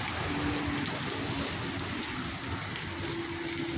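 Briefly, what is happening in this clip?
Steady rain falling, an even hiss with scattered ticks of drops.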